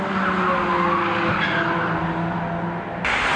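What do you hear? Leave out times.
Cars passing one after another on a race circuit, their engines revving hard: each note climbs as the car accelerates, drops at a gear change, and climbs again.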